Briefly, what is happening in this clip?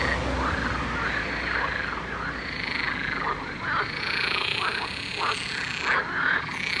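Breeding chorus of pond frogs, many croaking and calling at once in a dense, overlapping din.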